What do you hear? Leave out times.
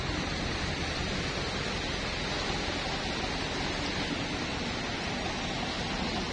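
Floodwater flowing across a road, a steady rushing noise, with vehicles driving through it and the low hum of their engines coming and going.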